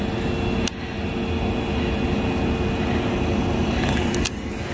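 Steady engine rumble of a motor vehicle, with a faint constant hum, and light clicks about a second in and near the end.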